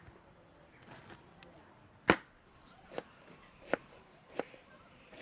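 Large kitchen knife chopping cabbage on a wooden cutting board: five sharp knocks about two-thirds of a second apart, starting about two seconds in, the first the loudest.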